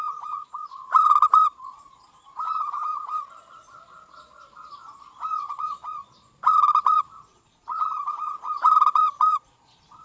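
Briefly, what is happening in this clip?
Zebra dove (perkutut) cooing.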